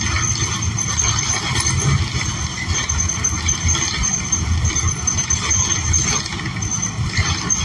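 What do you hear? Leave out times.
Interior ride noise of a New Flyer XN40 city bus under way: the Cummins Westport L9N natural-gas engine and Allison automatic transmission run under a steady low rumble mixed with road noise.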